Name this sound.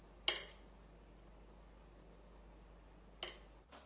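spoon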